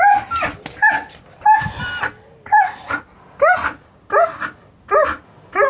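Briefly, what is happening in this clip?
A 16½-year-old Samoyed bitch crying out in a seizure.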